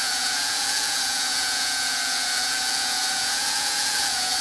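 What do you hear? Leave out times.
FPV racing quadcopter's brushless motors and propellers whining, picked up by the drone's own onboard camera: a loud, steady buzz whose pitch wavers slightly up and down as the throttle changes.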